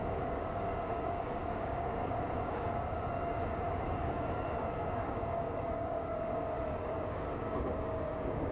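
Nankai 6300-series electric train running through a tunnel, heard from inside the passenger car: a steady rumble of wheels and running gear with a high tone that drifts slightly lower over the seconds.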